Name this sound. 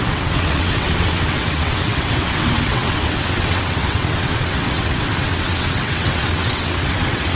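ambient noise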